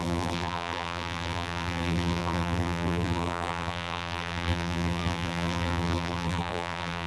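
Small waves washing onto a shingle beach: a soft hiss that swells and fades three times, about every three seconds, over a steady low rumble of wind on the microphone.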